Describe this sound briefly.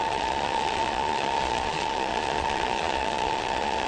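British Rail Class 317 electric multiple unit under way, its GEC G315BZ traction motors giving a steady whine that holds one pitch, so the train is running at a constant speed. Under it is a continuous rumble of wheels on rail with a clickety-clack from the rail joints.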